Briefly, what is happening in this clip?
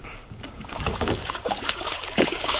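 Hooked redfish thrashing and splashing at the surface beside a kayak.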